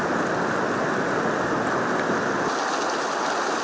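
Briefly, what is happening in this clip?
Flowing floodwater rushing steadily.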